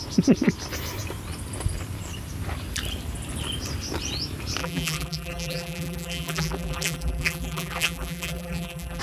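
Eating sounds: chewing, with scattered sharp clicks and crackles as the crispy-skinned roasted field rat is torn apart by hand.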